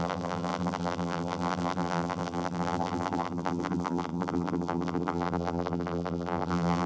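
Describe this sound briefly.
Vintage single-deck bus's diesel engine running as the bus pulls away and drives past.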